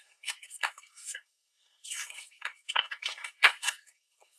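Pages of an art book being turned by hand: faint, scattered paper rustles and flicks, thickest from about two to four seconds in.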